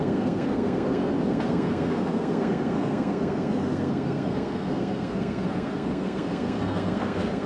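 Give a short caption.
Cabin noise inside a Boeing 737-700 rolling out on the runway after landing: a steady rumble of wheels and engines that eases slightly as the jet slows.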